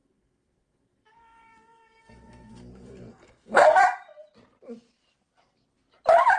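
Two short, loud animal calls, one about three seconds in and another near the end, from a pet cat and dog together. A faint steady tone and a low rumble come just before the first call.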